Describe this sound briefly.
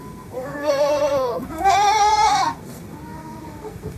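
Goat bleating.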